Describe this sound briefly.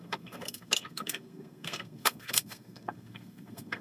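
Light clicking and rattling of hand-held tools and parts as the plastic engine cover of a lawnmower is handled and lifted off.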